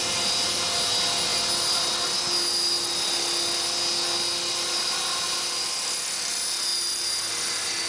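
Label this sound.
RC helicopter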